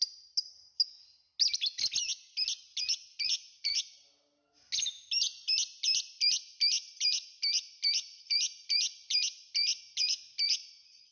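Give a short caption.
Lovebird calling. First comes a series of sharp, evenly repeated high chirps in two bouts with a short break.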